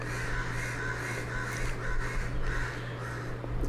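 A bird calling several times in the background, each call a short noisy cry repeated about every half second to a second, over a steady low hum.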